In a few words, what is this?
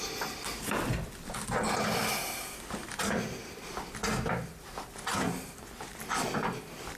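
hand seamer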